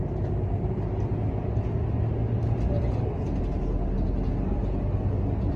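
Steady engine and road rumble of a city bus in motion, heard from inside the cabin.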